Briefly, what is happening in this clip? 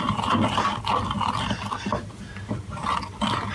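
Pestle grinding and scraping liquid chocolate round a mortar in repeated irregular strokes: conching, the stage that coats the cocoa particles in fat.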